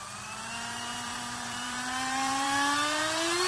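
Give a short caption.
Dremel 8220 12V cordless rotary tool running without load.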